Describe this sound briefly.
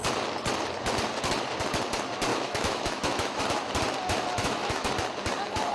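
Celebratory gunfire.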